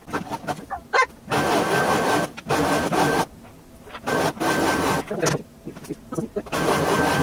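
Brother computerized embroidery machine, used as a sewing machine, stitching in short runs of about a second each with a steady motor whine, stopping and starting as the fabric is guided.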